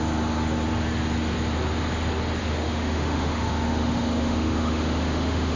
Stockum, Düsseldorf, Deutschland - düsseldorf, trade fair, hall 16
Inside hall 16 of the Düsseldorf trade fair during the DRUPA. Soundwalk through the hall recording the sound of of different kind of printing machines.
soundmap nrw - social ambiences and topographic field recordings
Düsseldorf, Germany